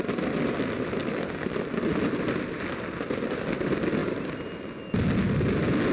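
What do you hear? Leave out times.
Aerial fireworks display: a dense barrage of shells bursting, with rapid overlapping bangs and crackling and a few faint whistles.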